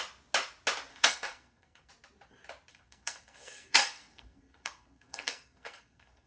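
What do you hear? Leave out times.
Hard plastic clicks and snaps of a Bop It Extreme toy being handled and worked by hand, its spinner broken. The sharp clicks come in an irregular run.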